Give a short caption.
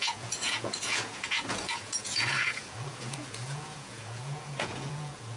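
Stone pestle knocking and grinding in a stone mortar, irregular sharp knocks.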